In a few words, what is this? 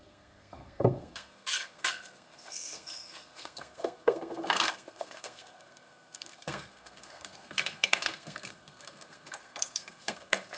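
pouring liquid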